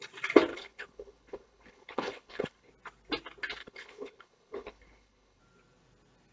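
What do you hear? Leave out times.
Rustling and crinkling of an artificial wasp nest's paper-lantern shell being handled, with small scrapes and clicks as its metal supporting rod is worked into the wire rings.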